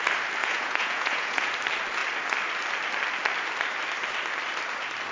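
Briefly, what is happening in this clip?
Congregation applauding.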